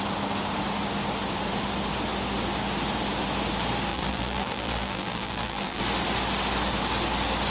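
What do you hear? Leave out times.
Flip-dot display's many small magnetic discs flipping over together.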